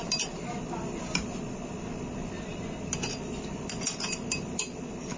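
A metal spoon tapping against a drinking glass as crushed graham crackers are spooned into it: a few scattered light taps, with a quick cluster of several about four to five seconds in.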